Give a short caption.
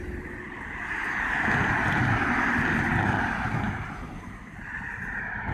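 Road cars passing one after another over the level crossing, each a swell of tyre and engine noise that rises and fades, about five in a row.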